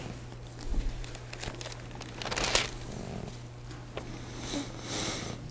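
Thin Bible pages being turned by hand: a few soft rustles, the clearest a little under two and a half seconds in, with a light knock about half a second in, over a faint steady hum.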